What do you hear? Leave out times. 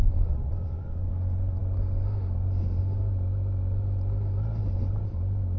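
Kawasaki Versys 1000 SE's inline-four engine running steadily as the motorcycle rolls slowly along, heard from the rider's seat.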